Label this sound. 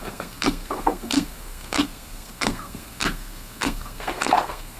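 card holders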